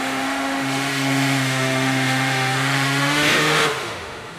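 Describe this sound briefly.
Small four-wheel-drive's engine held at high revs, tyres spinning in mud as it turns tight donuts.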